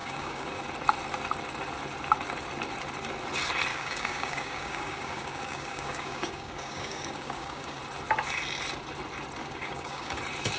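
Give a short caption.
Ground meat and diced tomatoes frying in a pot, stirred with wooden chopsticks: a steady sizzle with sharp clicks now and then as the chopsticks knock against the pot.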